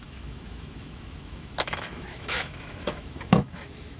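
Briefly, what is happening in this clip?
Cordless drill boring into a stainless steel bracket with a bit dull enough that it needs sharpening.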